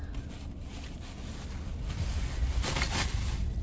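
Plastic trash bag rustling and crinkling as it is pulled about and ripped open, loudest about three seconds in, over a steady low rumble.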